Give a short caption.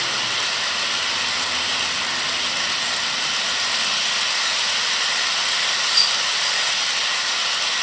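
HO scale model freight cars rolling along the track, a steady rushing hiss of small metal wheels on rail.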